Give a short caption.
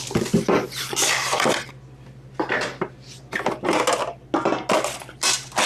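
Plastic wrapping and foil hockey-card packs crinkling and tearing as they are opened, in irregular bursts with short pauses.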